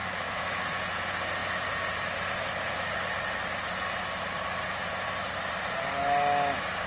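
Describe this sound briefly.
Tractor engine running steadily, driving a straw bale shredder that blows chopped straw out in a constant rush.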